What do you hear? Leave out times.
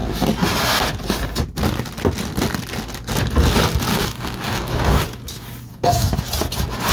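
Foam packing blocks and a cardboard carton rubbing, squeaking and scraping as a printer packed in foam end-caps is slid out of its box.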